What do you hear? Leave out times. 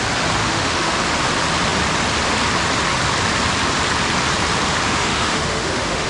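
Steady rush of water from a forest stream.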